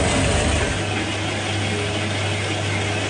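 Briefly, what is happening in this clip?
Huvema 712 horizontal metal-cutting band saw running, its blade cutting through a thick round metal bar under flowing coolant: a steady motor hum under the hiss of the cut.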